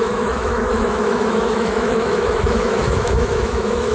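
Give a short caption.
Honeybees humming steadily at the hive entrance as many foragers fly in, land and take off: a busy entrance during a pollen flow.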